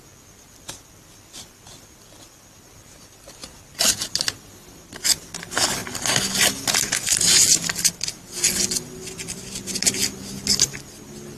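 Paper crinkling and rustling as it is handled: a run of irregular crackles and clicks that starts about three and a half seconds in and dies down near the end.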